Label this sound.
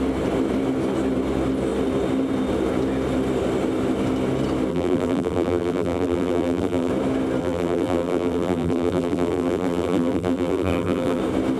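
turboprop engine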